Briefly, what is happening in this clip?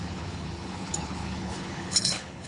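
A few light metallic clinks as steel main bearing caps and bolts are handled and seated onto a crankshaft in an engine block.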